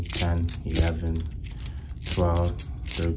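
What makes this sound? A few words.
coins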